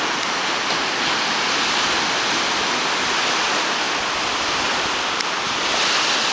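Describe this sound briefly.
Small ocean waves breaking and washing up a beach: a steady surf wash that swells a few times as waves come in.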